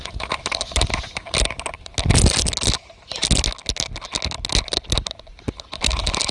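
Footsteps crunching and scuffing on a dry, stony dirt trail at an uneven walking pace, loudest about two and a half seconds in.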